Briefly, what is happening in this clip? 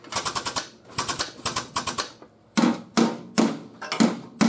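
Small cut-off wheel grinding through sheet steel, a steady hiss whose pitch rises and falls as the wheel is pressed into the metal and eased off. Before it comes a series of about a dozen short, sharp bursts.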